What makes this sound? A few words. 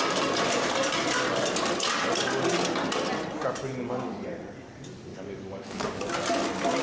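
costume rustling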